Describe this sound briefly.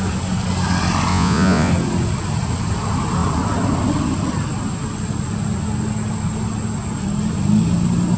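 A steady low mechanical drone, like a motor running, with a thin, steady high-pitched whine above it.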